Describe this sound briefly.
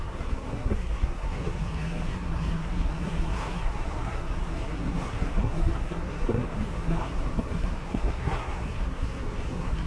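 Wind buffeting the microphone held at the side of a Rover 25 GTi moving at road speed, over a steady low rumble of engine and tyre noise.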